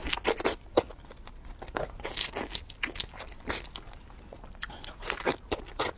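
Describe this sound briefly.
A person eating close to the microphone, biting into a fresh strawberry among other food. Irregular crunching and wet chewing sounds come in quick, uneven strokes.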